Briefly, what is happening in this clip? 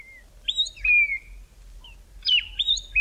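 Southern grey tits singing.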